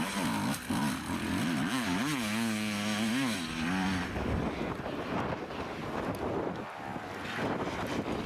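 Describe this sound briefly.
Enduro dirt-bike engines revving up and down as several bikes pass in turn, the pitch rising and falling with throttle and gear changes.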